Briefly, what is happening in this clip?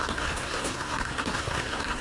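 Steady rain falling on leaves, with individual drops ticking throughout.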